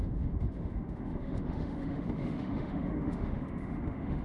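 Steady rumbling of kick scooter and trailer wheels rolling over tarmac while being pulled along at a run.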